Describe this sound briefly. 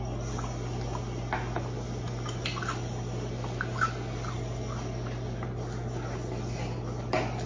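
Knife and fork clicking and scraping against a wooden serving board while cutting squid: a handful of short sharp clicks.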